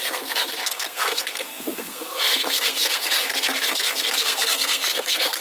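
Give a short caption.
Clicks and knocks of things being handled.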